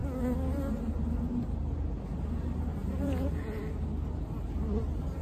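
Honey bees buzzing over an open hive: a steady hum, with single bees' buzzing rising and falling in pitch as they fly past.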